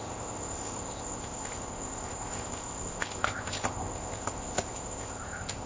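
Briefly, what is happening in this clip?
Insects trill steadily in one high, unchanging tone.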